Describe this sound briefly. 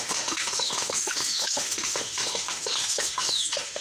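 Chickens and guinea fowl pecking grain from metal bowls: a dense, irregular patter of short clicks and taps, with many short, falling high chirps from the flock.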